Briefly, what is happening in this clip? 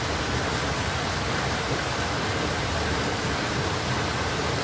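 Steady, even rush of flowing water, unchanging in level throughout.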